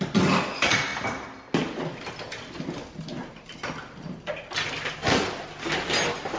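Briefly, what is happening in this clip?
Wall tiles being pried and pulled off a kitchen wall, cracking loose and clattering down onto the counter and broken debris below: an uneven run of cracks, knocks and crashes.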